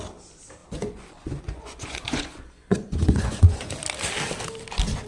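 Plastic wrapping crinkling and a cardboard box rustling and knocking as wrapped ceiling fan parts are handled and lifted out, in uneven spells that are densest in the second half.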